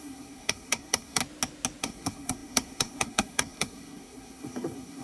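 Hammer striking a fine-silver chain against a steel bench block in a quick, even run of taps, about five a second for some three seconds, tightening the links together and flattening them. A few lighter taps follow near the end.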